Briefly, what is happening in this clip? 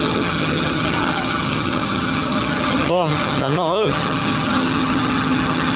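Heavy truck engine running steadily at low revs, a low even hum.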